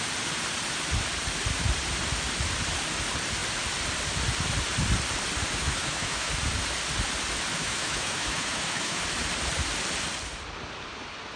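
Waterfall spray pouring onto rock: a steady, loud hiss, with low rumbles of wind on the microphone beneath it. Near the end it cuts abruptly to a much quieter rush.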